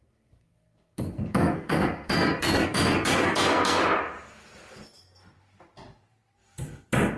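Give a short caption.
Hammer driving washer-headed nails through a sheet of mass loaded vinyl into wooden wall studs.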